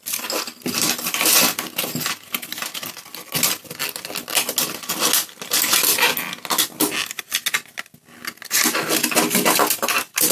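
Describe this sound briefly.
Plastic housing and parts of a VIP-101 desk telephone being handled and pried apart: an irregular run of clicks, knocks and scrapes.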